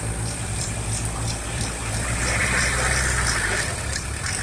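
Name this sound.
tractor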